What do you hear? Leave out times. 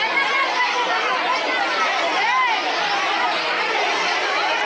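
Crowd of many people talking over one another at once in a heated argument.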